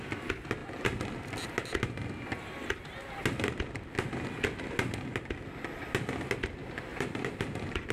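Fireworks going off: a quick, irregular series of sharp bangs, about two to three a second, over a steady background of crowd voices.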